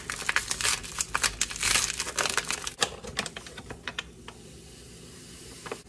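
Paper sugar bag being opened and handled, with dense crinkling and crackling for about three seconds, then a soft steady hiss of granulated sugar pouring into a glass jar near the end.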